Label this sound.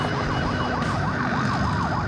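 siren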